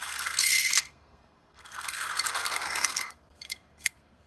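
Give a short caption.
Plastic toy cars handled on a concrete floor.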